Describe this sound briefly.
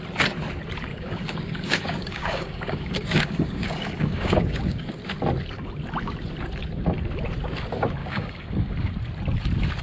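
Wind buffeting the microphone.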